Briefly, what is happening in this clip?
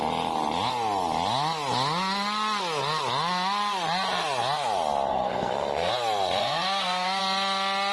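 Petrol chainsaw cutting through a sengon log.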